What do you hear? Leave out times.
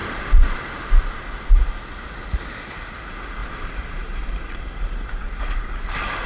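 Ocean surf breaking and washing up the beach, its hiss swelling and fading with each wave. Wind buffets the microphone in several low thumps.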